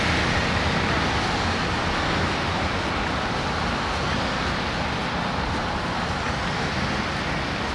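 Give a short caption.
City street traffic: a steady wash of passing cars and engines.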